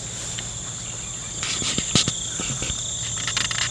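Crickets trilling steadily in one high, unbroken tone. In the second half, soft rustles and light knocks of footsteps through grass.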